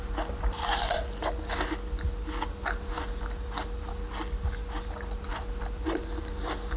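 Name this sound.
room tone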